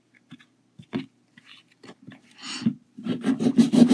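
A few faint light clicks, then from about three seconds in a cotton pad scrubbed rapidly back and forth over a metal nail-stamping plate, a fast run of scratchy rubbing strokes as polish is wiped off the plate.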